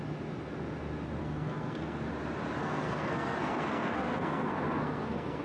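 A vehicle passing by: a noisy swell that builds to a peak about four seconds in and fades, over a steady low hum.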